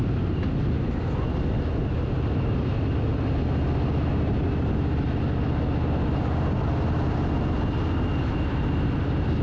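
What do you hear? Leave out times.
Harley-Davidson V-twin motorcycle engine running steadily under way, with wind and road noise and a thin, steady high whistle.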